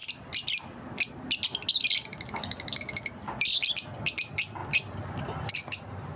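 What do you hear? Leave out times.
Caged African lovebirds chirping in rapid strings of high-pitched chirps. The chirps come in repeated bursts separated by a few short pauses.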